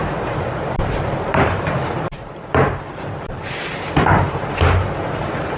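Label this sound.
drill press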